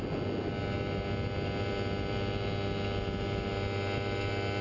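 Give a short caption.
Falcon XP ultralight's engine and propeller running steadily in flight, with the rush of wind over the open seat.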